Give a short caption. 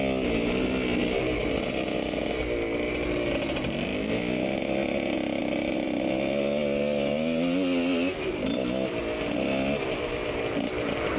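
Husqvarna 125 WRE's two-stroke single with its Giannelli exhaust, revving up and down under way.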